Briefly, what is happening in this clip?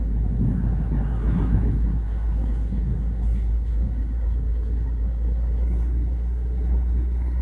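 Thunder rumbling: a deep, continuous low rumble that swells several times.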